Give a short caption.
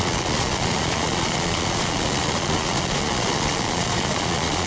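A creek in flood, its swollen whitewater rushing past in a loud, steady, unbroken rush.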